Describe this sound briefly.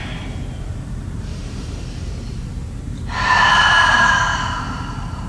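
A yoga instructor breathing audibly.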